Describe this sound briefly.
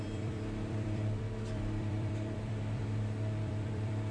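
Diesel engine of a New Holland RG140B motor grader running steadily.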